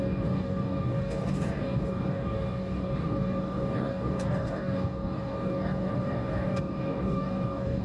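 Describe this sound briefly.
Jet airliner's engines running at taxi power, heard from inside the cabin after landing: a steady wash of noise with several steady whining tones over it.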